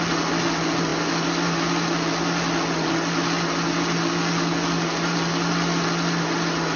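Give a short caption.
Countertop blender motor running at a steady, unchanging speed, blending a thin liquid pudim batter of eggs, condensed milk and milk.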